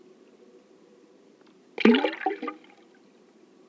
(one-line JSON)
{"title": "Kanaleneiland, Utrecht, The Netherlands - hydro + brug", "date": "2014-04-02 11:11:00", "description": "hydrophones + stereo mic", "latitude": "52.09", "longitude": "5.10", "altitude": "3", "timezone": "Europe/Amsterdam"}